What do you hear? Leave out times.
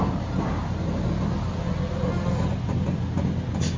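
Diesel engine of a loaded heavy cargo truck running with a low, steady rumble as the truck rolls slowly past.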